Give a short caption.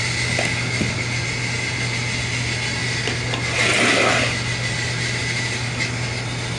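Motorized Trackmaster toy engine, Percy, whirring along plastic track.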